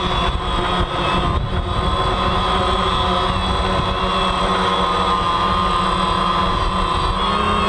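DJI Phantom quadcopter's four electric motors and propellers whining steadily, heard from the GoPro mounted on the drone in its outer housing. The pitch shifts slightly as the drone manoeuvres, over a rough low rumble.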